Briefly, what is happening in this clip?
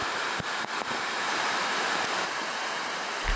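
Waterfall water rushing over rock as a steady hiss, its level jumping abruptly up and down several times.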